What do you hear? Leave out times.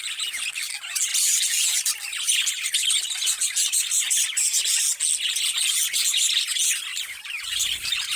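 A flock of budgerigars chattering and warbling nonstop in fast, high-pitched chirps.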